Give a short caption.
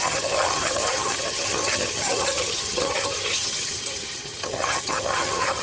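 Kidney beans and green epis seasoning sizzling in hot oil in a frying pan, stirred with a utensil that scrapes the pan.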